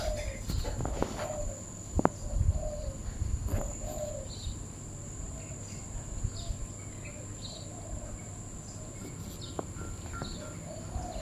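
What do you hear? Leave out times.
Outdoor ambience: a steady high insect drone, with birds calling over and over in short chirps.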